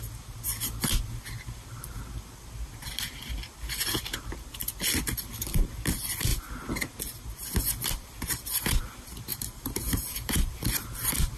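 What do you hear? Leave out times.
Glossy baseball trading cards being flipped through one at a time in the hands, each card clicking and snapping as it is slid off the stack.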